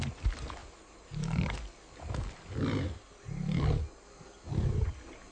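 Big cat growling: a series of about six short, low growls spread over a few seconds.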